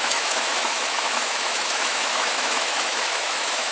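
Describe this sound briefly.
Heavy rain falling steadily: a dense, even hiss with occasional sharper ticks of single drops.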